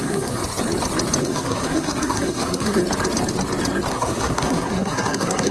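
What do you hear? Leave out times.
Steam traction engine on the move, its motion and gearing giving a steady, rapid mechanical clatter with a hum that shifts in pitch now and then.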